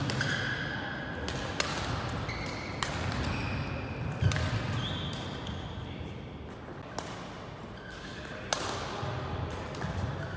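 Badminton play in a large hall: sharp racket-on-shuttlecock hits every second or two, each ringing briefly in the hall, with short squeaks of court shoes on the floor mat.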